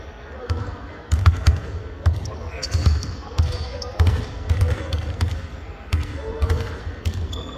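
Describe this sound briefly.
Basketballs bouncing on a hardwood court as several players dribble, with irregular thuds that often come in quick runs of two or three.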